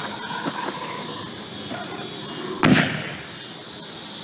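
A consumer firework mortar's lift charge firing a ball shell: one sharp, loud boom about three seconds in, with a short echo after it.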